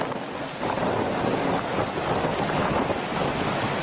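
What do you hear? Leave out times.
Strong wind buffeting the microphone over the steady rush of a river in spate pouring over rocks, the noise dipping and swelling with the gusts.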